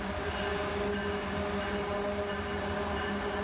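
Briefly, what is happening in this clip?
A train at a grade crossing: a steady drone from diesel locomotive engines with the rumble of the train under way.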